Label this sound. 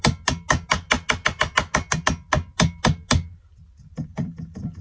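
utensil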